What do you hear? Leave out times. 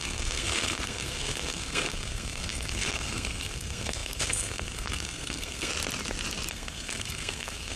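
Wood fire crackling, with a steady rustle of small crackles and frequent sharp pops.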